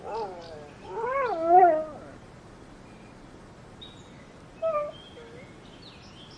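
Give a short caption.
Newborn puppies crying in short, high, wavering squeals and whimpers.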